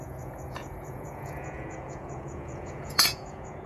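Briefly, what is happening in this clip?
Occasional clinks of metal teapots and dishes being handled.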